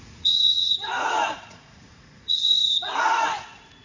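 Two short, shrill whistle blasts about two seconds apart, each answered at once by a group of trainees shouting together in unison, keeping the rhythm of an exercise drill.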